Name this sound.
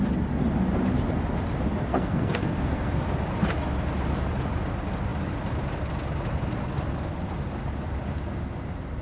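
diesel locomotive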